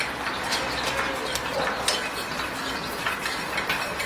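Vintage East German 'Bat' gasoline blowtorch burning with a loose yellow flame, crackling and sputtering irregularly at the burner head. The yellow flame is the sign that the burner is not yet hot enough to vaporise the gasoline properly.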